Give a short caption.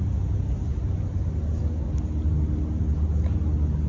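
Steady low rumble of an idling motor vehicle engine, with a few faint clicks over it.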